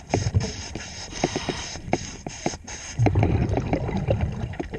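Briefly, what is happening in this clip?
Diver breathing through a regulator underwater.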